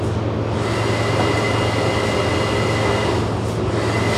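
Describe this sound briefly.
A steady low mechanical drone.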